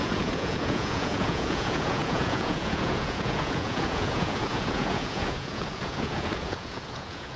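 Riding wind buffeting the microphone on a moving Royal Enfield Interceptor 650, with the motorcycle's 648 cc parallel-twin engine running underneath. The rush eases off over the last couple of seconds.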